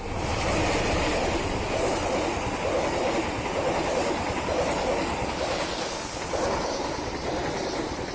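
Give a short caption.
Diesel-hauled passenger train passing close by.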